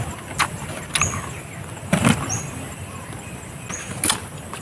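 Close-miked chewing of raw green fruit and leaves: a few scattered crisp crunches and mouth smacks, the sharpest about four seconds in.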